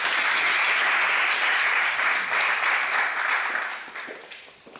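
Audience applauding, dying away in the last second or so.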